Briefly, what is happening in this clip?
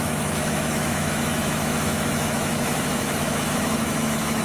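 Ford inline-six diesel engine of a generator set running steadily at its governed generating speed, the alternator holding about 49.4 Hz at 232 V.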